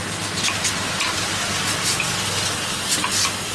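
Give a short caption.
Knife cutting a peeled mango on a wooden chopping board: a few separate slicing cuts.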